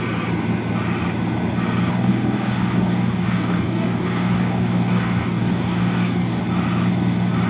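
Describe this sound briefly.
Fire engines' engines running with a steady low drone.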